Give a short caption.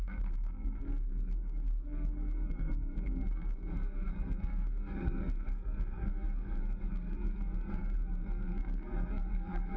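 Steady rolling noise of a wheeled dryland mushing rig moving along pavement behind a dog team.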